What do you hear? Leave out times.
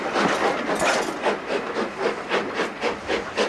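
Barclay 0-6-0 tank steam locomotive working under load.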